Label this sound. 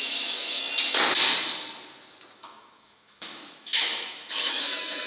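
stair climber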